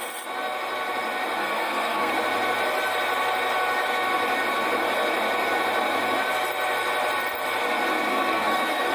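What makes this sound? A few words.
lathe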